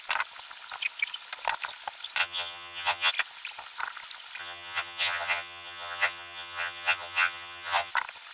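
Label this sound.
fishing line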